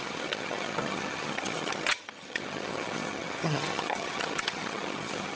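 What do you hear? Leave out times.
Scattered sharp clicks and light taps from plastic coffee capsules and sealing film being handled at a capsule sealing machine, over a steady hiss.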